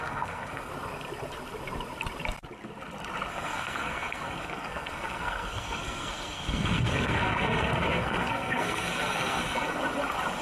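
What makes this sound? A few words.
scuba bubbles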